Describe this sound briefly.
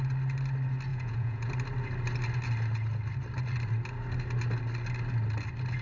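Off-road side-by-side (UTV) engine running steadily at low trail speed, with frequent rattles and knocks from the machine jolting over the ruts and rocks.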